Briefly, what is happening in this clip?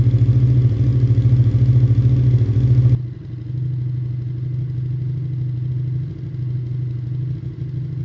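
KTM 1290 Super Duke R's V-twin, breathing through an Akrapovic Evo Line titanium exhaust, idling just after a cold start.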